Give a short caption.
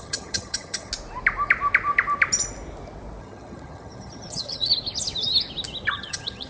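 Nightingale singing.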